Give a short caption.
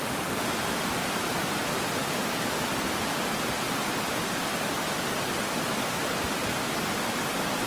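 Water pouring over a stepped stone weir: a steady, even rushing hiss that does not change.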